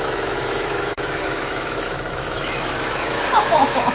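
Chainsaw engine running steadily with a rapid low pulsing. A voice cries out briefly near the end.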